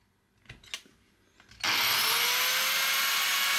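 A few faint clicks, then about two seconds in an angle grinder with a cut-off disc switches on and spins up, its pitch rising briefly before settling into a steady whine as it runs without load, the disc still clear of the aluminium bar.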